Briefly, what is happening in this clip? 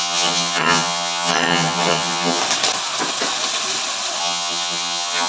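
Chopped onion and meat sizzling in oil in a frying pan, stirred with a spatula that scrapes and ticks against the pan.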